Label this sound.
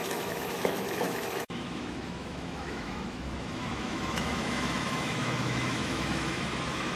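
simmering curry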